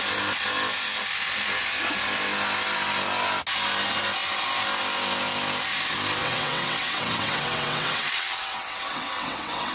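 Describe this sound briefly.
Jigsaw fitted with a Collins Coping Foot cutting a cope in painted crown molding, running steadily as the blade saws through the wood.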